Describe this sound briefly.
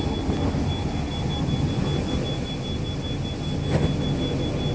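Indian Railways diesel tower wagon running at about 100 km/h, heard from inside the cab as a steady rumble of engine and wheels on rail.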